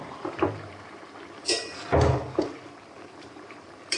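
Metal cookware knocking and clinking: a handful of separate sharp knocks, two of them ringing clinks, and one heavier thump about two seconds in.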